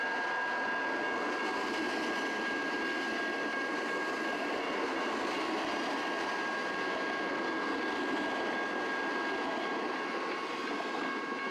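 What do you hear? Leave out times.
Freight locomotive's air horn sounding several long blasts as the train nears the grade crossing. The horn gives way to the loud, steady rush and clatter of a double-stack intermodal freight train rolling past on the rails.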